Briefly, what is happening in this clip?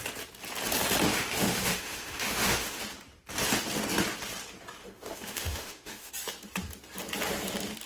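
Clear plastic wrapping being pulled and crumpled off a box by hand, crinkling and crackling in irregular bursts.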